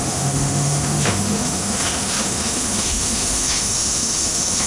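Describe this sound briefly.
Sea bream fillets frying slowly in butter in a non-stick frying pan: a steady sizzle with scattered small crackles.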